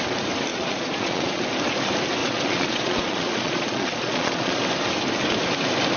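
Steady rushing water from water running down a wet rock face and the river flowing past the bank.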